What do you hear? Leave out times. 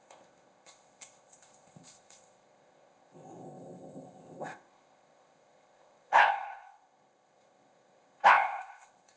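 Small dog barking.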